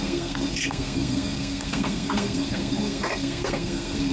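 A metal spoon stirring a seafood dipping sauce in a bowl, clicking lightly against the bowl about half a dozen times, over a steady low hum.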